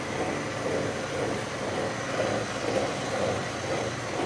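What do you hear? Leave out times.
Rear axle shaft and brake rotor of a Mercury Grand Marquis turned by hand on a lift, giving a steady rolling noise with slight swells from the axle's wheel bearing. On this side the bearing has a little bit of noise, but nothing too bad.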